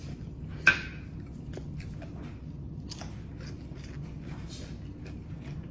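Close-up chewing of a crunchy mouthful of som tam salad, with many small crunches. About a second in, one sharp clink of chopsticks against the ceramic plate rings briefly.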